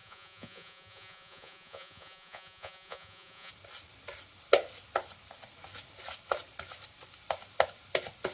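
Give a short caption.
Razor scraping through lather and stubble.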